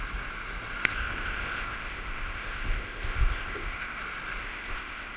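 Steady rushing of a big whitewater rapid, heard from an inflatable kayak in the waves, with uneven low thumps of water and wind buffeting the microphone and a single sharp click about a second in.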